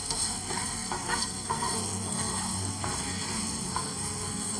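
Wooden spatula stirring green peas and a dry spice mix in a nonstick frying pan: faint, scattered taps and scrapes over a steady low hum.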